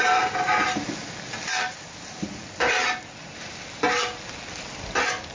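Metal spatula scraping and turning a sizzling egg-and-vegetable scramble on the steel top of a Blackstone 17-inch propane griddle. The strokes come about once a second over a steady frying sizzle.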